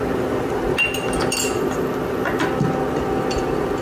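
A spoon clinking against kitchenware: a sharp ringing clink about a second in, a second clink half a second later, then several lighter taps.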